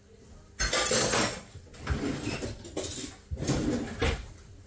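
Metal spoon scraping and stirring through crumbly fruit-cake mixture and raw eggs in a plastic mixing bowl, in three bursts, the first the loudest, with a short click near the end.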